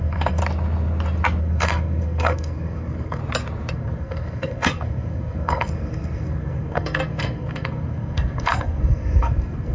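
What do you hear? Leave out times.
Small metal mounting clips and hardware clicking and clinking against a plastic Shad carrier base plate as they are fitted into its slots by hand.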